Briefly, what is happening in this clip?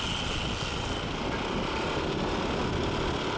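Wind rumbling on the microphone of a moving motorcycle, with the engine running steadily underneath.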